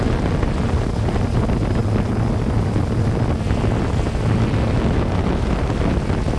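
3DR Solo quadcopter's motors and propellers whirring steadily in flight, heard from its onboard camera, with wind rushing over the microphone.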